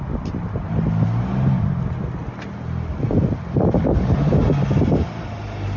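Can-Am Ryker three-wheeler's engine running as it rides around and back toward the microphone, its pitch rising briefly about one and a half seconds in. Wind buffets the microphone loudly for a couple of seconds past the halfway point.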